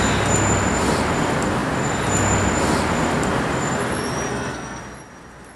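Street traffic noise: a motor vehicle passing close on the road, a steady rushing sound that dies away about four to five seconds in.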